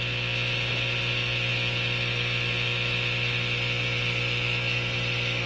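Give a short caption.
A running appliance motor: a steady electric hum with a constant hiss above it, unchanging throughout.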